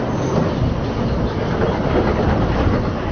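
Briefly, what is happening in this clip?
Freight train of double-deck car-carrier wagons rolling past: a steady rumble of wheels on rail with scattered knocks.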